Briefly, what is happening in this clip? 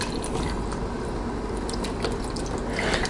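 Vegetable broth pouring from a carton into a hot stockpot, faintly splashing with many small scattered crackles as it deglazes the pot.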